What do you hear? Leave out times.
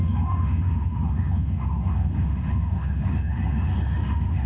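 ZCUP-30 diesel-electric locomotive pulling slowly away on departure, its engine running with a steady low rumble.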